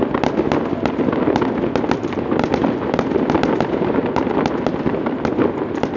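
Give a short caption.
Aerial fireworks bursting in a rapid barrage.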